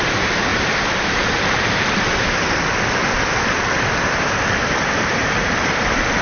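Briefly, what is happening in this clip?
Waterfall swollen with spring runoff cascading down a rock face.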